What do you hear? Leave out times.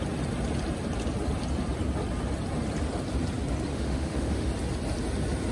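Steady rush of running water, even throughout, with a low rumble underneath.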